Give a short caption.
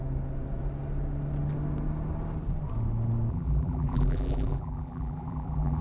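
Hyundai Avante Cup race car's four-cylinder engine under full throttle, heard from inside the cabin.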